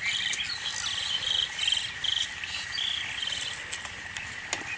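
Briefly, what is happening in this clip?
Outdoor insect and bird chorus. Insects keep up a steady high-pitched drone, while birds call over it.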